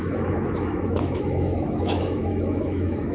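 Steady low background hum and room noise, with a faint click about half a second in.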